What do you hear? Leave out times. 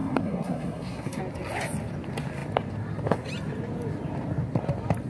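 Indistinct chatter of spectators' voices around an outdoor baseball field, with a few sharp knocks.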